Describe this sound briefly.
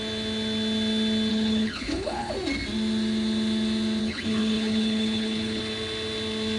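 3D printer's stepper motors whining as the print head traces the part.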